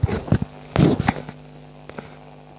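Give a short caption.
Irregular knocks, taps and short rustles of a glass jar being handled and moved about close to the microphone, over a faint steady hum.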